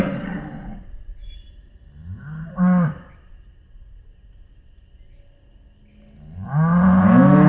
Sound effects > Animals
Restless Cattle Mooing
Some Angus cows and bulls in a mooing frenzy on family farm in the Ozarks, frantic because they were temporarily split up. Recorded maybe 20-30 meters away from the herd with Clippy EM272s into a Zoom H1n. Some light de-noise processing applied, but more is needed if you want to completely isolate the moos from the birds and frogs in the background.
animal, rural, moo, herd, field-recording, barn, nature, zoom, pasture, bird, missouri, mooing, country, cattle, ox, cow, em272, countryside, field, izotope, grazing, steer, cows, farm, ozark, bull, frog, h1n